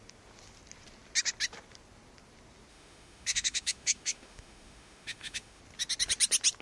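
Young great tit calling in short bursts of rapid, harsh, high-pitched chattering notes, five bursts in all, the longest of them about ten notes.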